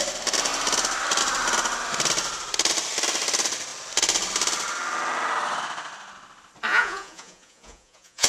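Rapid rattling machine-gun fire sounds for about six seconds, fading out. Then a single thump, and a sharp knock near the end.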